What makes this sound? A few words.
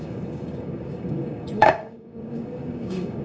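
pouring water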